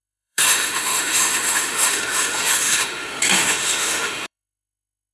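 Metal spoon stirring a thin sauce in a stainless steel pan, scraping over the pan's bottom, with one sharper clink of spoon on steel near the end. The sound starts suddenly about half a second in and cuts off abruptly about four and a half seconds in.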